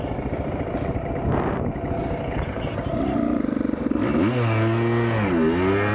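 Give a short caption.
Yamaha Blaster quad's two-stroke single-cylinder engine under load on a tow strap, pulling a stuck quad. It runs at low revs with a choppy rumble.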